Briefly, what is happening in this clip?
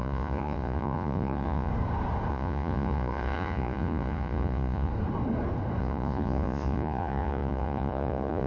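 Electric commuter train running along the line, heard from inside the car: a steady rumble of wheels on rails and running gear.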